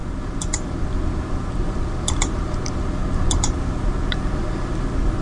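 A few faint computer mouse clicks, mostly in quick pairs, as the fill tool is clicked into the small gaps of lettering, over a low steady room hum.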